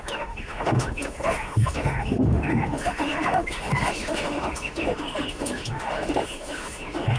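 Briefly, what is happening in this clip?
Caged flock of young giant white quail calling.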